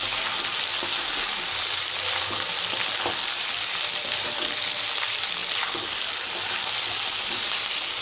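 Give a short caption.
Sliced onions sizzling steadily in hot oil in a metal kadai, being fried until reddish-brown.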